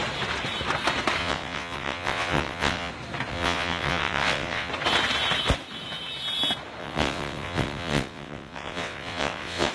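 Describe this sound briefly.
A load of fireworks burning on a vehicle, going off in a dense, continuous crackle of firecracker pops with louder sharp cracks scattered throughout.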